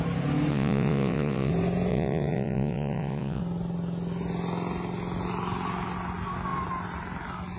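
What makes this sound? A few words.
truck engine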